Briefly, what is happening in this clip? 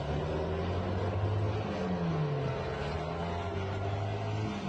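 MotoGP race bike engines on the circuit.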